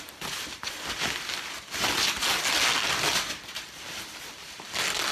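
Thin foam packing sheet rustling and crinkling as it is pulled off a new electric guitar's neck and headstock, loudest in a stretch about halfway through and again near the end.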